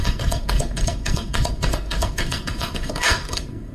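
A Lenormand card deck being shuffled by hand: a rapid run of light card-on-card clicks, several a second, with one louder snap a little after three seconds in as the shuffling stops.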